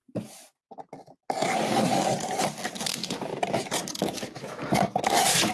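Cardboard shipping box being cut open with a box cutter and its flaps pulled apart: continuous scraping and tearing of tape and cardboard with sharp clicks, starting about a second in after a few short scrapes.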